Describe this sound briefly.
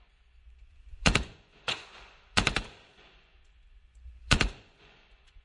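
A shoulder-fired long gun firing in an indoor shooting range.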